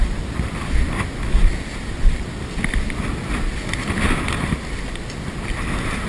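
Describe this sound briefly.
Wind rumbling on the microphone.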